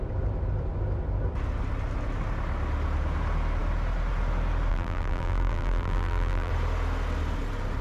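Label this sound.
tractor engine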